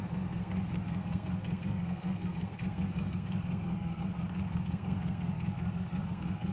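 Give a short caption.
Custom double-cylinder motorcycle engine built from Honda Astrea Grand parts, running loudly at a steady idle.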